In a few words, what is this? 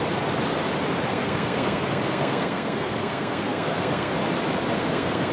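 electric locomotive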